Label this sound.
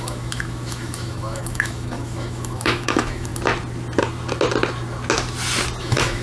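computer keyboard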